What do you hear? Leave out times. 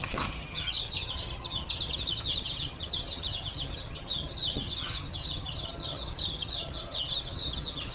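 A group of young chicks peeping nonstop, many short, high calls overlapping, with a couple of brief knocks.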